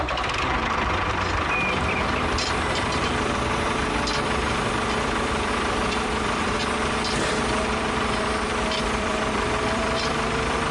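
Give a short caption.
Small electric motors of a model tractor and its crane arm running steadily, with a whine that shifts pitch a little and scattered clicks from the gears and grab.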